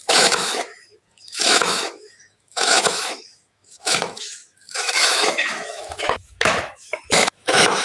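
Kitchen knife cutting through a raw pumpkin, a crunching crack with each stroke about once a second, the strokes coming quicker near the end.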